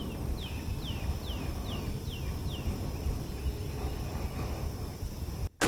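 A shotgun fired at a turkey: one sudden loud blast near the end. Before it, a songbird sings a run of quick descending whistled notes, about two or three a second, over a low steady rumble.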